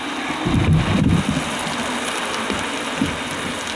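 Spam slices and baked beans sizzling in a pan on a portable gas burner, a steady hiss, the boiling water in the pan having boiled away. A few low bumps come about a second in.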